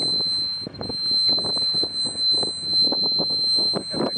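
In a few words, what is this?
off-road SUV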